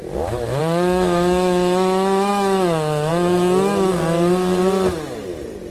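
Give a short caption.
Chainsaw cutting through a tree trunk.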